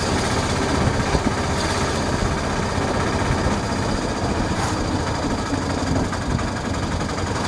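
Steady rumble and road noise of a moving vehicle, heard from on board, which cuts off suddenly near the end.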